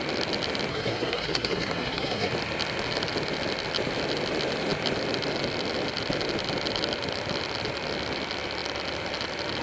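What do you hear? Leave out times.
Buell 1125R motorcycle's V-twin engine running steadily at cruising speed, with wind and road noise rushing over the bike-mounted microphone.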